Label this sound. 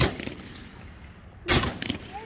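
shotgun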